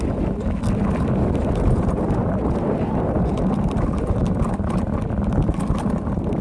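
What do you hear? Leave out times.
Specialized Rockhopper Comp mountain bike riding fast down a rocky dirt trail: wind noise on the microphone with tyres running over dirt and stones, and many small clicks and knocks as the bike clatters over the rough ground.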